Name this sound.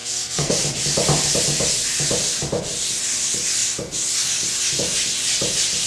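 hand sanding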